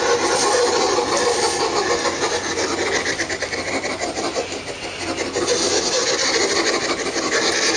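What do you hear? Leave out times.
Toothbrush bristles scrubbing a hedgehog's quills to work out matted food: a scratchy rasping made of quick, repeated strokes.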